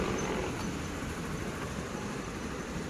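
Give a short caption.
Hero XPulse 200's single-cylinder engine running as the motorcycle is ridden down a workshop ramp, under a steady roar of street traffic.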